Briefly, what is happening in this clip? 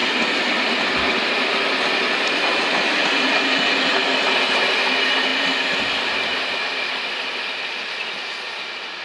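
Passenger train hauled by an electric locomotive passing close by.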